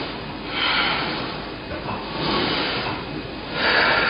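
A woman breathing out audibly in a steady rhythm, about three breaths, one every second and a half, in time with repetitions of an arm exercise on a Pilates reformer.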